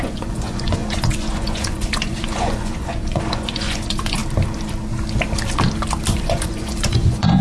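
A spoon stirring thick canned pumpkin purée and water in a stainless steel pot: wet squelching and slopping with many small clicks of the spoon against the pot, and a louder knock near the end. A steady low hum runs underneath.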